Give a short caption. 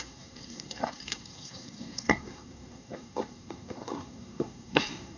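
Close-up eating sounds of instant noodles being chewed: irregular wet mouth clicks and smacks.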